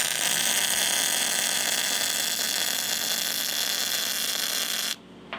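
Arc welder sizzling with a steady hiss as a weld bead is laid joining a steel doubler plate to a steel hull, stopping abruptly about four and a half seconds in.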